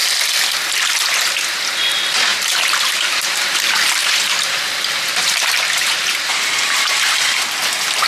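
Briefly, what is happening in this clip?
Water running and splashing as cut fish pieces are rinsed in a plastic basin.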